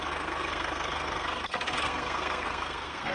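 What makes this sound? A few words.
electric motor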